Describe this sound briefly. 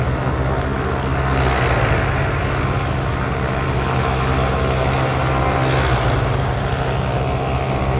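Airliner engines running.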